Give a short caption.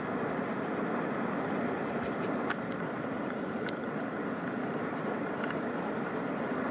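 Whitewater of a large river rapid in high flood, about 50,000 cfs, rushing steadily through a big standing wave.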